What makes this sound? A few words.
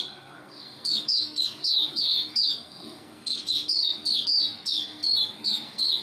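songbird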